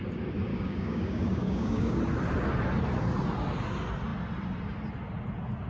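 A distant engine passing by: a steady rush that swells to its loudest about three seconds in and then fades.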